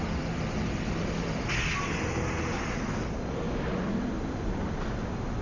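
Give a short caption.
Laser cutting machine running while it cuts aluminium sheet: a steady mechanical hum under a broad hiss.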